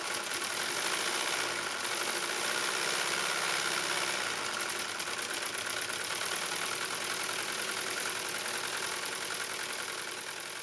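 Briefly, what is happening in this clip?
Homemade V8 solenoid engine running: its eight electromagnet solenoids clatter as they drive the crankshaft.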